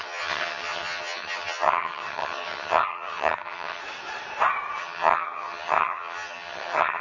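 Small dog barking: about seven sharp yapping barks starting about one and a half seconds in, over a steady background hiss.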